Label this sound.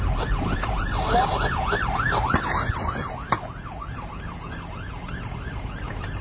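police siren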